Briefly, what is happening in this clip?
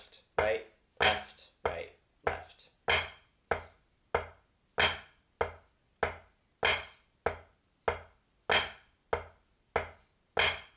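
Drumsticks striking a drum practice pad set on a marching snare, playing flam accents slowly as quarter notes.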